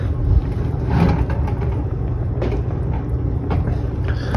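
Cast iron skillet of broth and vegetables simmering faintly on an electric coil burner, with one sharp knock about four and a half seconds in as the pan is shifted on the burner.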